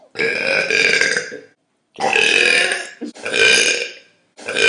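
A young woman burping loudly four times in a row, each burp lasting about a second.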